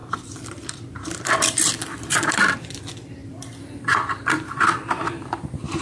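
Clear plastic packaging film crackling and rustling in two bunches of short bursts as it is handled and pulled, about one and a half seconds in and again about four seconds in, with a few small clicks between.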